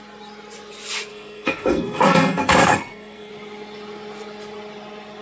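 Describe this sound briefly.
Sheet-metal top cover of a power amplifier being handled and taken off: a few scrapes and knocks.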